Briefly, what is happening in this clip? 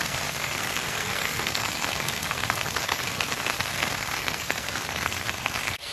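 Heavy rain falling on a town street, a steady hiss with a low rumble and the sound of motorbikes and traffic passing through the wet road.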